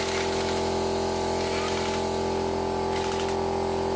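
Compressed-air blow gun hissing in bursts over a washed engine block, blowing it dry, over a steady machine hum.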